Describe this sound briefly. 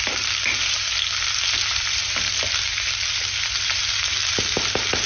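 Simulated frying sizzle from a toy kitchen stove.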